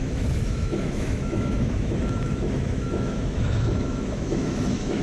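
A warning beeper like a vehicle's reversing alarm, sounding a steady series of short beeps at one pitch, about one every 0.7 s. It plays over a steady low rumble.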